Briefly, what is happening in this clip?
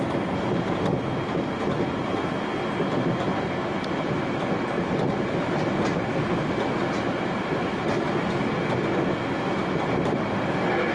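Sanyo 5000 series electric train running at speed, heard from behind the cab. It is a steady rumble of wheels on rail with occasional rail-joint clicks and a faint steady high whine.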